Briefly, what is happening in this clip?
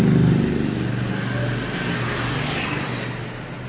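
Motor vehicles passing on a road close by, each one swelling and fading.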